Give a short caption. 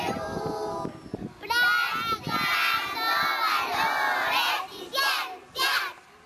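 A large group of young girls singing together at full voice, close to shouting.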